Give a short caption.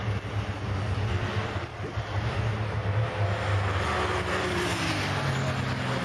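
Race car engines.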